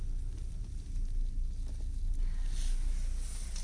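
Steady low rumble inside a moving aerial ropeway cabin as it travels along its cable.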